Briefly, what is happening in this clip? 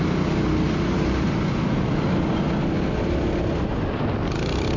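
Go-kart engines of a twin-engine ProKart running steadily.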